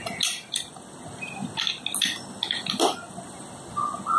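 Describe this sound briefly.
Utility knife cutting open a cardboard phone box: irregular crackles, scrapes and clicks of the blade and packaging, coming in short clusters with brief lulls between.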